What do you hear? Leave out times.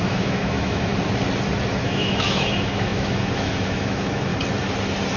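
Steady sizzling and burner noise from a large kadai of curry cooking, with a metal spatula stirring and scraping the pan now and then.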